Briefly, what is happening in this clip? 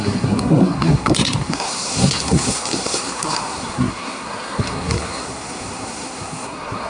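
Southern Class 377 Electrostar electric multiple unit passing through at speed without stopping.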